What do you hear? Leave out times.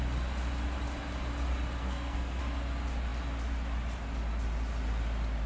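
Vehicle engine running while driving along a road, over a heavy low rumble.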